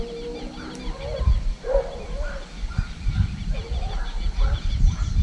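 Pack of hunting dogs baying and barking in short scattered calls as they chase a wild boar, with small birds chirping over them.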